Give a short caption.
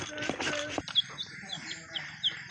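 A stone roller knocking and scraping on a stone grinding slab.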